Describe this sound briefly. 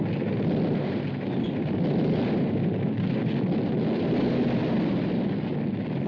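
Aircraft engines in a steady, dense roar on an old film soundtrack, dubbed over footage of aircraft attacking ships.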